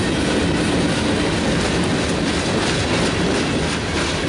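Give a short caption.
Freight train of tank cars rolling past, a steady rumble with the regular clack of wheels over rail joints.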